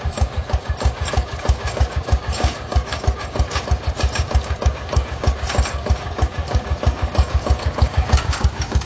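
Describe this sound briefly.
Sanedo mini tractor's single-cylinder diesel engine running under load in a fast, even beat, pulling a weeding hoe between crop rows.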